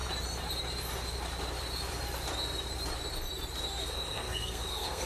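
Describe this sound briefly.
Crawler bulldozer at work: its diesel engine drones steadily under a continuous high-pitched squeal from its steel tracks.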